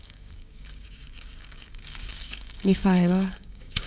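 A woman's voice asking in Thai "got a light?" about three seconds in, over a faint low hum and light rustling, with one sharp click at the very end.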